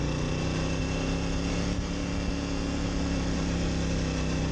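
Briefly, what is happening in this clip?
Ducati Monster 900's air-cooled 90-degree V-twin running under way on a hill climb, its pitch rising and falling slowly as the revs change.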